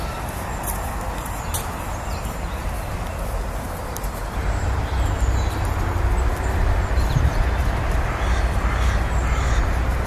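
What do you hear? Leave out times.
Outdoor park ambience.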